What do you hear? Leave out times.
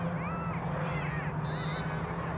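Distant shouting voices across a playing field, with many short high calls overlapping, over a steady low hum.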